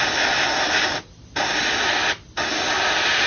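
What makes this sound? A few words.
airbrush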